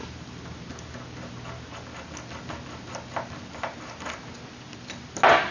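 Light metal ticks and clicks of a hex driver tightening a small nut on an R/C car's shaft, over a steady low hum. About five and a half seconds in comes one louder, sharp metallic clack.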